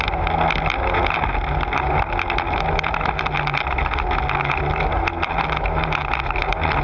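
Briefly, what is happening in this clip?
Sea-Doo personal watercraft engine running under way.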